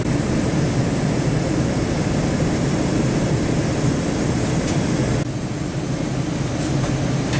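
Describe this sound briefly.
Steady in-flight cabin noise of a jet airliner during descent: engine and airflow noise heard from a passenger seat, a constant low hum under a broad hiss.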